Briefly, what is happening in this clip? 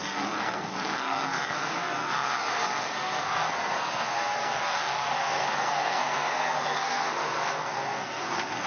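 A pack of dirt-track modified race cars running laps, their engines droning together with a wavering pitch.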